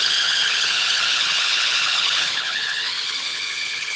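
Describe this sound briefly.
Hand drill spinning up and boring a dowel hole through a doweling jig's guide into a wooden 2x2 block.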